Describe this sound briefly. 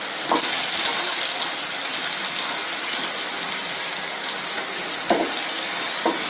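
Taro pieces sizzling in hot oil in a nonstick frying pan while they are turned with a wooden spatula.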